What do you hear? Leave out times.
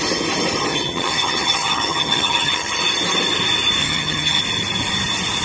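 Railway train moving slowly with its wheels squealing on the rails: a steady high-pitched squeal over the rolling rumble of the wheels.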